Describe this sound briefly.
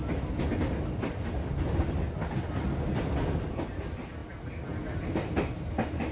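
Inside a moving electric commuter train: the steady rumble of the carriage, with the clickety-clack of wheels running over rail joints.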